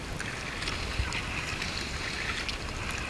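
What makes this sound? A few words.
kayak paddling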